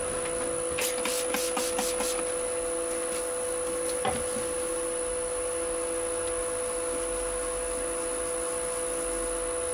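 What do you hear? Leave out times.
Wood lathe running with a tool or abrasive working the spinning resin-and-banksia-pod blank: a steady hum with a rasping scrape.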